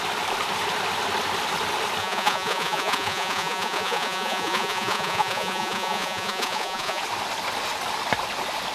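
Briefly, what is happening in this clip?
Forest stream running steadily, a continuous rushing of water, with a few faint ticks now and then.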